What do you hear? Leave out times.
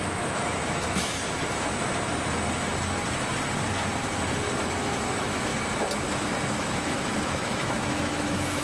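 Automated pallet conveyor and plastic pallet-hooding machine running.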